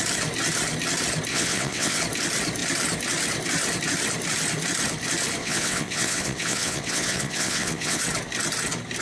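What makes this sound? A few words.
sole stitcher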